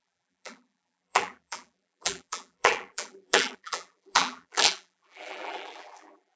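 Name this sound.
magnetic balls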